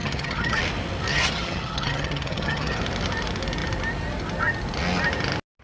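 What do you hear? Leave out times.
Water birds calling over a steady outdoor hiss: many short, repeated high calls with a few louder calls among them.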